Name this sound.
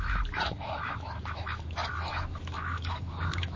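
duck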